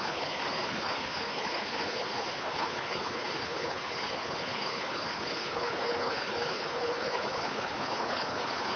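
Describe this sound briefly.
Insects trilling steadily.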